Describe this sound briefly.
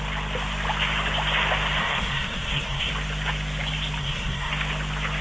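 Elephant bulls drinking in a waterhole.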